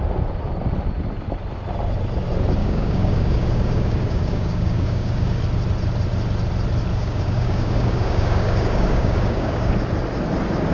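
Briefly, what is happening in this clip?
Fast river water rushing and churning around an Isuzu four-wheel drive as it wades slowly through a deep crossing, its engine running low under the water noise.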